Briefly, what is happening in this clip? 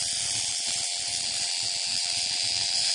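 Coil tattoo machine buzzing steadily as it drives the needles into skin.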